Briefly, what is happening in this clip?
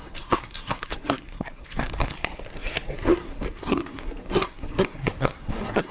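Close-miked chewing of frozen matcha-powder ice: a dense, continuous run of crisp crackling crunches as the ice breaks between the teeth.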